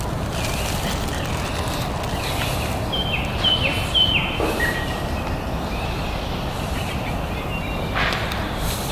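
Outdoor rumble of wind on the microphone, with a bird chirping three quick high notes about three seconds in, then one lower note.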